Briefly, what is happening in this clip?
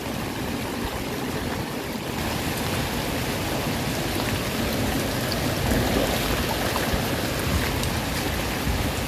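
Steady hiss of rain and running water on a flooded, rain-soaked street in typhoon weather.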